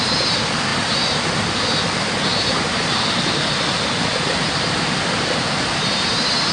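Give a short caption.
Outdoor ambience.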